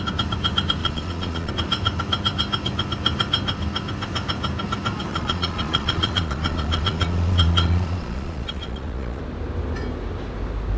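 Rapid metallic tapping on a steel tube, about five or six ringing strikes a second, stopping about eight seconds in.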